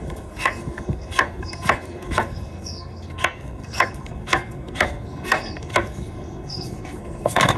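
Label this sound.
knife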